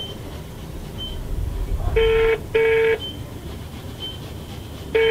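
Mobile phone ringing tone: two double rings about three seconds apart, each a pair of short low tones.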